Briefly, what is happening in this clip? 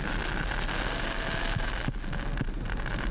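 Heron PSP 1-22 category F2 fireworks battery firing: a quick, irregular run of sharp reports from launching shots and bursting stars over a continuous noisy crackle, with no gaps.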